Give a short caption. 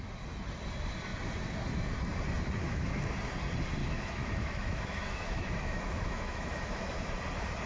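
Freight train of tank cars and covered hoppers rolling past, a steady rumble of wheels on rail.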